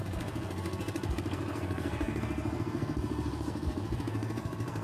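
Kubota two-wheel hand tractor's single-cylinder diesel engine chugging steadily under load as it pulls a disc plough through the soil, its fast even beat a little louder in the middle.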